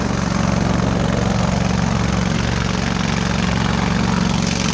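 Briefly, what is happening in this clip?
23 hp Kohler engine on a Go-Devil long-tail mud motor running steadily at speed, pushing a boat under way.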